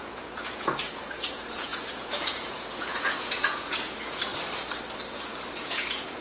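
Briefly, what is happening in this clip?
Eating at the table: metal chopsticks and a spoon clicking against a bowl at irregular moments, with small wet chewing and mouth sounds in between.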